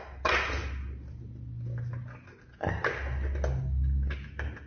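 A baby cot mobile's plastic battery-compartment cover is pressed into place, with a sharp click about half a second in. Quieter plastic handling knocks follow, with another click near three seconds.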